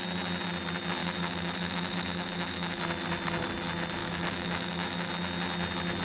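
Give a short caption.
DJI quadcopter's electric motors and propellers whining, heard from the camera on board.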